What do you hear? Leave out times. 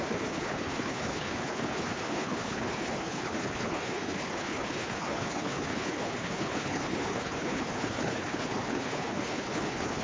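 Steady rushing water noise, even and unbroken, with no rise and fall of separate waves.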